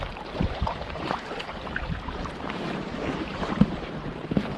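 Water lapping and small irregular knocks around an inflatable packraft, with wind on the microphone and one sharper knock near the end.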